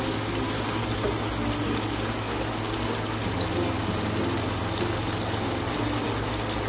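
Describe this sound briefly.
Chicken and potatoes in a sweet soy sauce simmering in a wok, the sauce bubbling and sizzling steadily as it cooks down into the meat.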